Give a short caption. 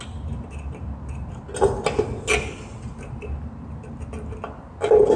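Small metal parts of a scooter's kickstarter assembly clicking and clinking as they are fitted together by hand.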